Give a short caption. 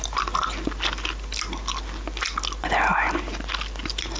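Close-miked open-mouthed chewing of Chupa Chups Tutti Frutti bubble gum.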